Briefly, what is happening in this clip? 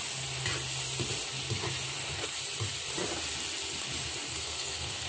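Diced onions sizzling steadily as they fry in hot oil in a wok, just turning light brown. A metal spatula stirs through them and scrapes the pan now and then. A steady low hum runs underneath.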